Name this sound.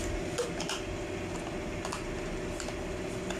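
plastic parts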